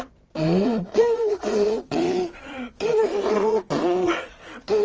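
A man imitating an elephant's trumpeting while singing a tune. It comes as a string of short, held, nasal notes with brief gaps between them.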